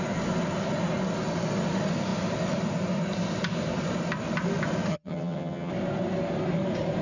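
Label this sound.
machine hum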